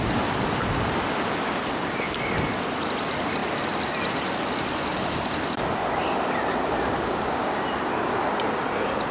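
Steady outdoor background noise, with a few faint, short, high chirps scattered through it.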